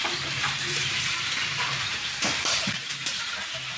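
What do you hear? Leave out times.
Scraping and rustling with a few sharp knocks as bamboo strips are wedged across the mouth of a jar of salted fish to press it down.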